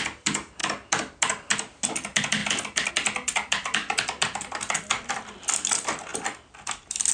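Fast, uneven typing on a Kmart mechanical keyboard with blue switches: a continuous run of sharp key clicks, several a second.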